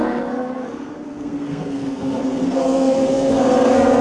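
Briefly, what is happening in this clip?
Racing superbike engines revving hard as a pack of motorcycles laps the circuit, their pitch sliding up and down as they brake and accelerate through the corners.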